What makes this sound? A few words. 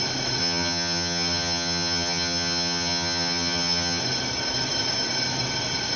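warning buzzer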